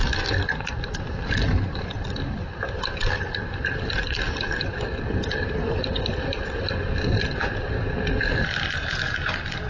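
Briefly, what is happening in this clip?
Bicycle ride heard from the bike itself: a steady rumble of tyres and wind under frequent sharp rattles and clicks from the bike's parts over the road surface.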